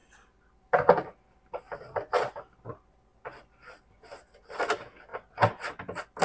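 Lids being fitted and screwed onto a hard plastic 10-litre UPWOIGH camping water container: a series of irregular clicks, knocks and rattles of plastic on plastic.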